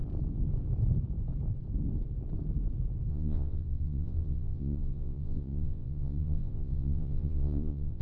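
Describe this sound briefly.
Wind buffeting the microphone of a camera riding along on a bicycle, a steady low rumble.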